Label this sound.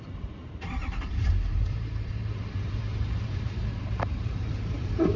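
truck engine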